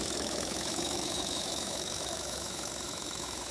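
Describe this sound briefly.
Large-scale garden model train running along outdoor track: a steady mechanical running noise from its motor and wheels.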